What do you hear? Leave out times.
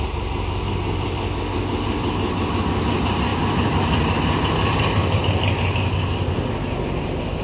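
Alsthom diesel-electric locomotive hauling a passenger train.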